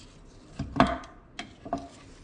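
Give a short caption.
Nylon webbing strap being cut away from a metal cam buckle: a string of sharp snips and clicks, with small knocks of metal on a wooden board.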